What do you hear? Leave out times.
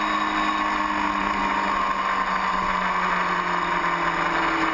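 Onboard sound of a motorcycle at speed: the engine running under a heavy rush of wind.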